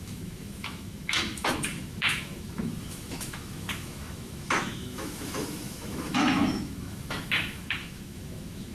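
Snooker shot: the cue strikes the cue ball and the balls knock against each other, a pair of sharp clicks about one and a half seconds in, followed by a few softer knocks later.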